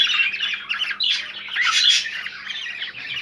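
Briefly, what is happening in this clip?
Cockatiels chattering and squawking, many overlapping calls over a faint steady hum.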